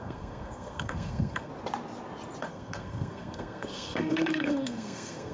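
Ping-pong ball clicking back and forth off the paddles and the table in an irregular rally of sharp taps. About four seconds in, a person lets out a drawn-out cry that falls in pitch.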